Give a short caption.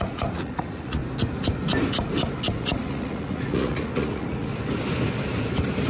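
Chinese cleaver cutting an onion on a plastic cutting board.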